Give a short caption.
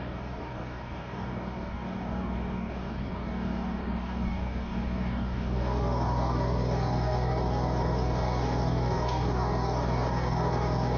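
Kubota BX23S compact tractor's three-cylinder diesel engine idling steadily.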